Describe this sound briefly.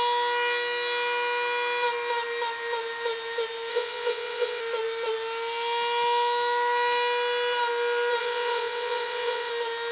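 A handheld Dremel rotary tool runs at a steady high whine as it cuts lines and stitch marks into foam. Its pitch dips briefly when the bit bears on the foam and pulses in short runs as the stitches are cut.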